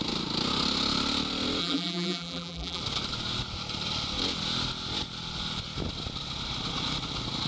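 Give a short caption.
Enduro dirt bike engine running close to the microphone, its revs rising and falling with the throttle.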